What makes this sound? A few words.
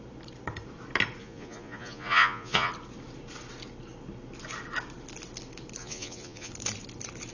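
spoons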